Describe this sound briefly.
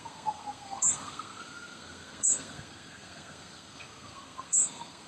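A faint emergency-vehicle siren wailing slowly, its pitch falling, rising and falling again. Four short, high bird chirps.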